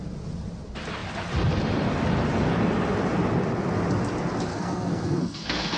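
Recorded thunderstorm effect of steady rain with rumbling thunder, from the intro of a 1971 soul record. The rain noise swells suddenly about half a second in and again near the end.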